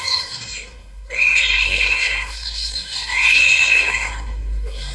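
Baby kittens meowing in long, wavering high-pitched cries while they wrestle each other. One cry ends about a second in, a long one follows after a short gap, and another begins near the end.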